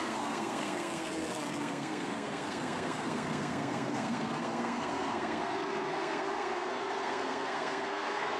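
A full field of late model stock cars racing in a pack, many V8 engines running hard together in one dense, steady drone. The engine pitches slide down and back up as the cars go through the turns and onto the straight.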